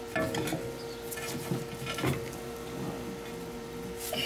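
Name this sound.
brake caliper tool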